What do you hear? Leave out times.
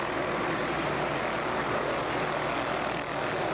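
MD500E helicopter's turbine engine and rotor running at lift-off power as it rises off the pad and climbs away.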